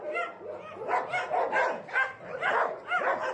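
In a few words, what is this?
dog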